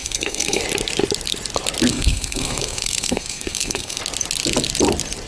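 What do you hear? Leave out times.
Water dripping and lightly splashing, with scattered small irregular clicks, while a small hooked fish is reeled in.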